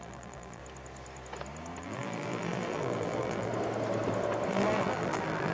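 Car engine idling steadily, then, just under one and a half seconds in, rising in pitch as the car pulls away and accelerates, with tyre and road noise building and growing louder.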